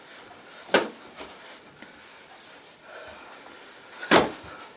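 Two sharp thuds of boxing-glove punches landing during sparring, about three and a half seconds apart, with a fainter knock just after the first.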